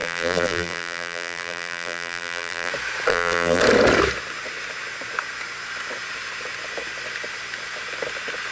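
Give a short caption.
Cars driving through a flooded road in heavy rain, their tyres hissing and splashing through standing water.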